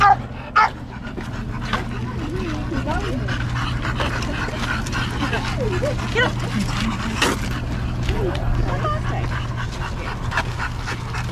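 A dog barks twice in quick succession, loudly, near the start, then outdoor chatter of people and dogs goes on over a steady low rumble.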